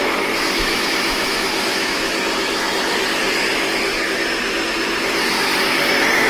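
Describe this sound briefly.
Ninja Smart Screen blender motor starting up and running steadily, whirring as it blends a thick mayonnaise emulsion after a spoonful of water has been added.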